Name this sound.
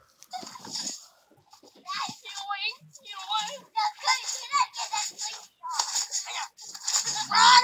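child voice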